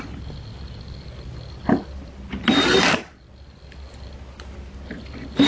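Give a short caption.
Small metal clicks and knocks as a steel amplifier chassis and its perforated back panel are handled and fitted together.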